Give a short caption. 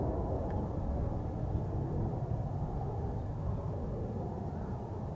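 Jet noise from a Mitsubishi F-2B fighter's single F110 turbofan engine as it flies past overhead.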